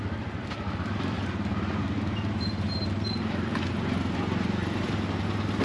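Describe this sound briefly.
Auto-rickshaw (keke) engine running steadily under way, with road noise from the ride.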